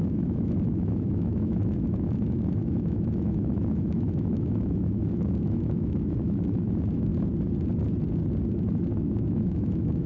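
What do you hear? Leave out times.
Boeing 737-800's CFM56-7B jet engines at high thrust heard from inside the cabin during the takeoff roll: a loud, steady low rumble.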